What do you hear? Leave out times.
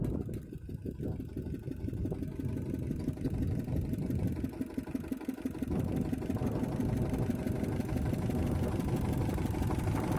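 Small stationary diesel engine running steadily, driving the belt-and-pulley drive of a well-drilling rig.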